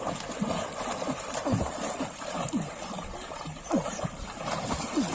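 Water sloshing and gurgling around people swimming slowly in a pond, with a steady wash of water noise and a few short, low gurgles scattered through it.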